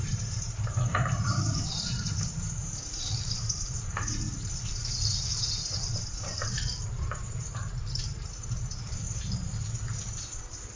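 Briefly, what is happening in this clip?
Metal tongs clicking and scraping against a ceramic plate while dredging pork pieces in breading flour, over a steady hiss and low hum.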